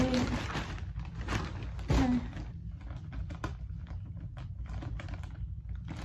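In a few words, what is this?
plastic bag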